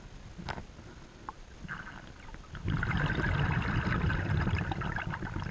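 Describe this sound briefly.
Scuba diver breathing through a regulator underwater.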